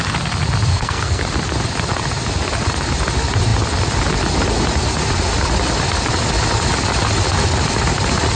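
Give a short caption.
De Havilland Tiger Moth's four-cylinder Gipsy Major engine running steadily in flight, heard from the open cockpit with wind rushing over the microphone.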